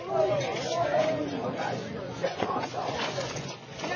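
Several people talking at once in indistinct chatter.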